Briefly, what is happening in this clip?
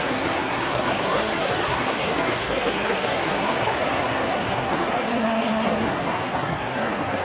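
Steady rushing noise of wind and the cruise ship's churning wake.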